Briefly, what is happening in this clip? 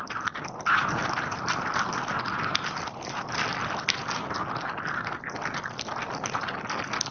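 Skis sliding down packed, groomed snow: a steady hiss broken by frequent short scrapes and clicks.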